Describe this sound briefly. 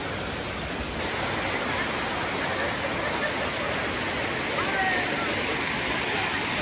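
Steady rush of a small waterfall and a river running over rocks, the water noise unbroken throughout.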